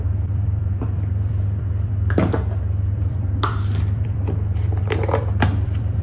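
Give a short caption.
Plastic and stainless-steel lunchboxes handled on a wooden table: a few separate clicks and knocks as a box is set down, a lid is lifted off and snap latches are undone.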